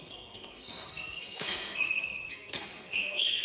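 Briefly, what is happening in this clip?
Badminton doubles rally.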